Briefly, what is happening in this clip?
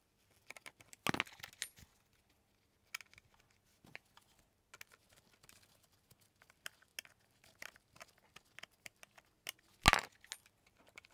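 Scattered clicks, knocks and rustles of hands working a screwdriver in the screws of a plastic lamp base.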